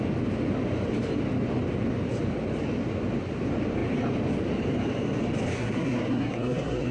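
R160A subway car running between stations, heard from inside: a steady rumble of wheels on rail with a few faint clicks.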